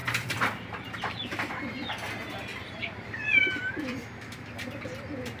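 Birds calling in the background: a short bright call about halfway through, the loudest sound, followed by low wavering cooing. A few sharp clicks in the first two seconds.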